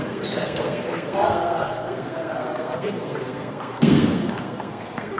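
Table tennis balls clicking off tables and paddles from several tables in a large echoing hall, over indistinct background voices. A louder thump comes about three and a half seconds in.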